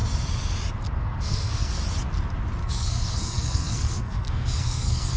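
Aerosol spray-paint can hissing in four bursts of about a second each, with short pauses between, as paint is laid on. A steady low rumble runs underneath.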